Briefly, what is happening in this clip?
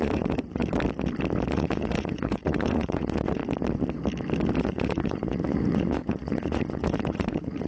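Mountain bike riding over rough ground, heard from a camera on the bike: wind buffeting the microphone over a constant clatter of rattles and knocks.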